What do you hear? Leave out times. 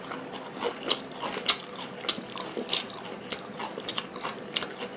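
Close-miked chewing and biting of fried glutinous rice cake.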